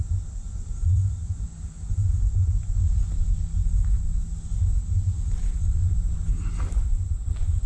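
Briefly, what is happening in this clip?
Low, fluctuating rumble of wind on the microphone, with a steady high buzz of cicadas behind it.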